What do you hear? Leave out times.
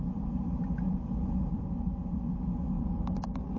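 Steady wind and road rumble picked up by a bike-mounted camera while riding.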